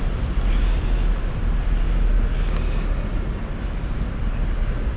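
Outdoor city-square ambience: a steady low rumble of road traffic.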